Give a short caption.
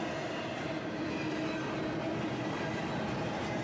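Double-stack intermodal container cars of a freight train rolling past close by: a loud, steady rumble and rattle of steel wheels on rail, with a thin steady whine over it.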